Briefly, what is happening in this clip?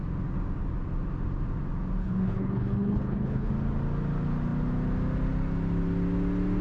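2007 Mustang GT's cammed 4.6-litre V8 pulling under acceleration over steady road noise.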